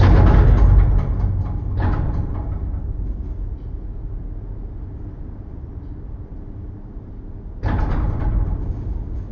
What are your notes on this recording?
In an abandoned coke plant, every landscape is extremely glaucous. Today its raining and theres a lot of wind. A semi-destroyed metallic door slams in the squall.